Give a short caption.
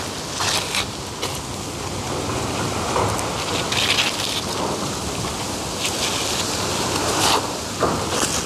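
Chayote vine leaves rustling close by as young leaves and tendrils are picked by hand: a continuous loud rustle with sharper crackles at irregular moments.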